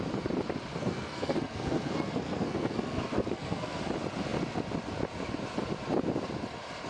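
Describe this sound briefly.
New Holland T6080 tractor's six-cylinder diesel working under load as it passes and pulls away, driving a power harrow and seed drill through tilled soil.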